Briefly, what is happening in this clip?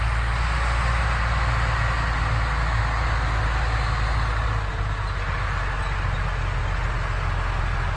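Fendt Favorit 818 tractor's six-cylinder diesel engine running steadily under load while pulling a seed drill across the field.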